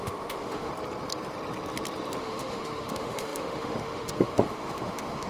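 Steady outdoor background noise with a faint hum, many small scattered clicks, and two short louder sounds close together nearly four and a half seconds in.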